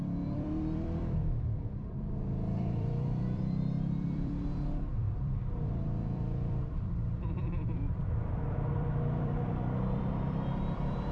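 Supercharged 5.4-litre V8 of a 2010 Shelby GT500 running under way, heard from inside the cabin. There is a brief dip about one and a half seconds in, and then the engine note holds steady and slowly rises in pitch over the second half as the car gathers speed.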